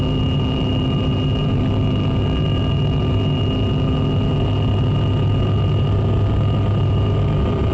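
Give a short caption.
Cabin noise of a Canadair CRJ700 climbing after take-off: the steady drone of its rear-mounted General Electric CF34 turbofans heard from inside the cabin, with a steady high whine over it.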